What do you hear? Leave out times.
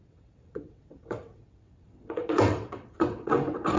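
Plastic model-kit deck being handled and pressed down onto the hull: a couple of light clicks.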